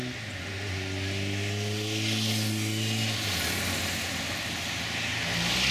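Motorcycle engines on the road: one engine note climbs slowly and fades about three seconds in, then a second engine comes up, rising near the end.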